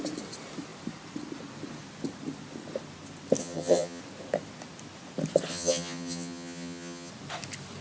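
A Corgi puppy playing with toys: faint scattered clicks, taps and jingly rattles, in small clusters a couple of seconds apart.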